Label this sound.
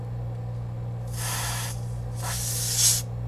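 spray can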